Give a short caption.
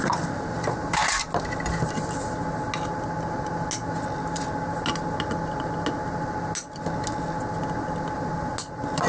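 Flush side cutters snipping off excess component leads on a circuit board.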